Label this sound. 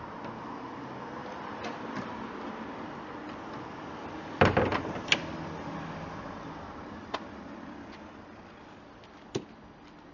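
ambience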